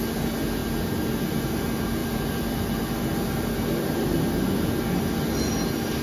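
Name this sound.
machining center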